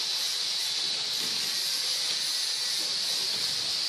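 A steady, unbroken hiss that stays at the same level throughout, strongest in the upper-middle range.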